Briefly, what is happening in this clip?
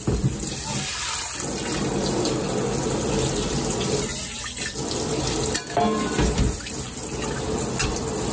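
Water running and splashing in a stainless steel sink as rice is rinsed and drained through a mesh strainer, with a few sharp clinks.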